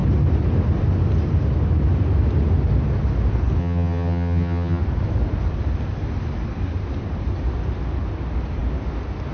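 Low vehicle rumble with road-noise hiss, slowly fading as it passes away.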